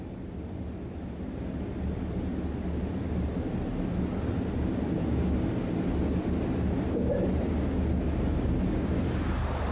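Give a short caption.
Low, steady background rumble with no recitation, growing a little louder through the pause.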